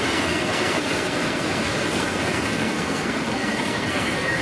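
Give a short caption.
Double-stack container freight train rolling past.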